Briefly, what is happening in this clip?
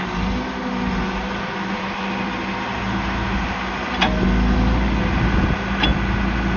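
John Deere 410G backhoe loader's diesel engine running steadily while the backhoe boom and bucket are worked, the engine note swelling and easing with the hydraulic load.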